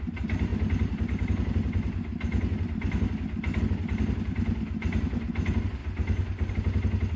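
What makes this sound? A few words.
ATV engine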